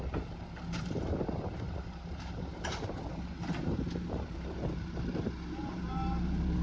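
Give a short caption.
Idling diesel engine of a Mack MR rear-loader garbage truck, with irregular bangs and clatter as trash cans are emptied into the rear hopper.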